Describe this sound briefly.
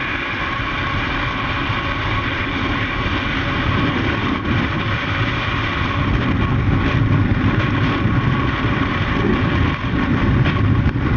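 Freefall wind rushing and buffeting hard on the camera's microphone.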